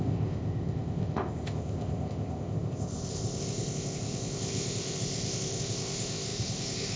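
A steady low hum runs throughout, with a single click about a second in. About two and a half seconds in, a loud steady hiss like sizzling sets in, growing louder about four seconds in, while apple juice is brushed onto a smoked pork neck on the grill rack.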